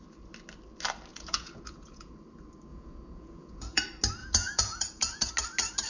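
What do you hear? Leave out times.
Wire whisk beating eggs in a stainless steel mixing bowl.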